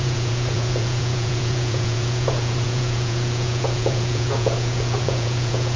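Dry-erase marker writing on a whiteboard: faint short squeaks and taps scattered throughout, over a steady low hum and hiss.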